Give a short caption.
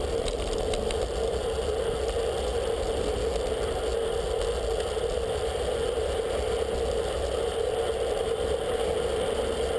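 Steady wind and road noise picked up by a camera mounted on a moving road bike.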